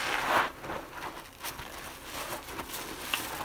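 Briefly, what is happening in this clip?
A long foam sponge loaded with dish-soap lather being squeezed by hand: wet squelching and the fizzing crackle of foam bubbles.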